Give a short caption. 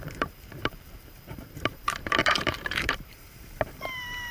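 Footsteps crunching and twigs snapping as someone walks through dry forest undergrowth.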